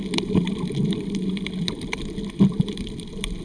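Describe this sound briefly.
Underwater sound from a snorkeler's waterproof camera: a muffled low rumble of water moving around the housing.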